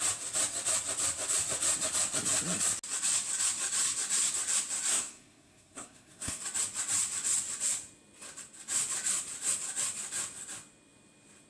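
White radish being grated on the fine side of a metal box grater: rapid rasping strokes, about four or five a second, in three runs with short pauses between, stopping about a second before the end.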